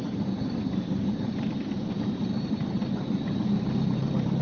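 Steady cabin noise of a single-engine high-wing light aircraft during landing on the runway: the propeller engine runs at low power under the rush of air. A steady low engine hum grows a little louder near the end.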